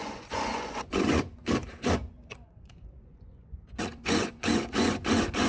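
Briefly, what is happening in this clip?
Electric angle grinder grinding burrs off a cut steel plate.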